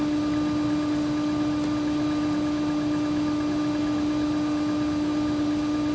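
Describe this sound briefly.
Steady hum at one unchanging pitch, with fainter overtones above it.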